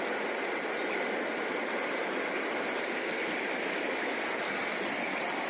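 Steady rushing noise of flowing river water, with a faint thin high tone held under it.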